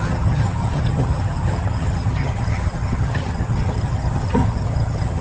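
Steady high-pitched insect chirring over a low rumble, with one short click about four and a half seconds in.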